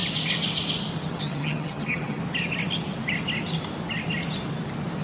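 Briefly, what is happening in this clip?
Bird chirps on a looped track.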